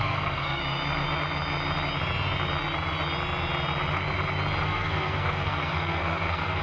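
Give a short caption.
Electric motor and propeller of a Quanum Venture FPV plane, recorded by its onboard camera in flight: a steady whine whose high tones waver slightly up and down with throttle, over a constant low hum and rushing air.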